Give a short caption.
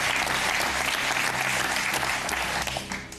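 A group of people applauding.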